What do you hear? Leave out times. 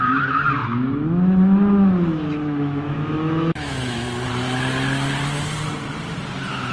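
Rally sprint cars driven hard on tarmac: engines revving up and down through gear changes and corners, with tyres squealing and skidding.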